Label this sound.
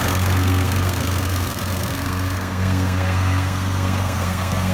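lawn mower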